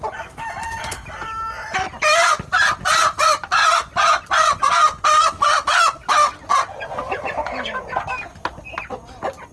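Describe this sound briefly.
Chickens calling while they feed from a bowl of grain.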